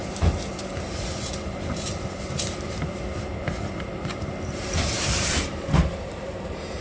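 Light knocks and a brief rustle from a plush fish cat toy being handled over a wooden floor, with one knock under half a second in and the loudest about five and a half seconds in, just after a short rustle. Otherwise faint room tone.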